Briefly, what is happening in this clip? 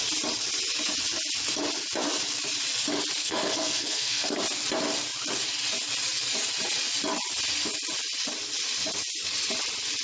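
Beetroot with onion, green chilli and curry leaves sizzling in coconut oil in a steel pan, stirred with a spatula that taps and scrapes irregularly against the pan.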